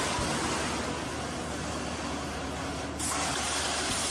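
CANDID GWC2500 wire-mesh welding machine running with a steady hum and noise, with a sudden hiss about three seconds in.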